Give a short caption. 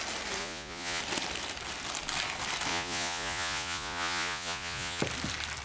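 Chickens clucking in the background.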